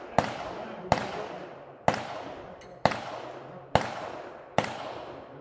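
A string of seven gunshots, about a second apart, each trailing off in a short echo.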